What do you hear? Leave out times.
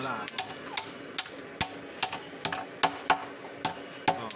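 Two hammers, a hand hammer and a sledgehammer, taking turns striking red-hot bearing steel on an anvil while a machete blade is hand-forged. Each strike rings like metal.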